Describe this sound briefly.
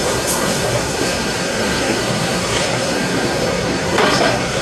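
Sugar and seasoning powder being mixed by gloved hand in a stainless steel pot: a steady gritty scraping against the steel.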